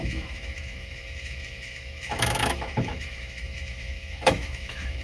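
Small mechanical handling sounds from fitting a headlight switch into a car dash: a short scraping rustle about halfway through and a few light clicks, over a steady low hum.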